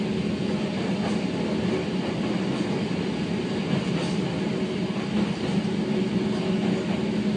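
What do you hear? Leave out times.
Hakone Tozan Railway electric train running on the mountain line, heard from inside the front car.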